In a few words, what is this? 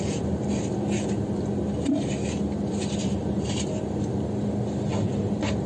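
kitchen utensil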